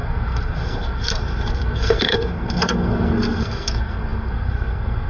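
A few light clicks and scrapes of an engine oil dipstick being worked into its tube, the loudest about two seconds in, over a steady low rumble.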